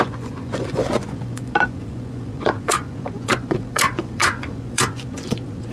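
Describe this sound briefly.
Slime being pressed and squished with fingers, giving a series of sharp sticky clicks and pops.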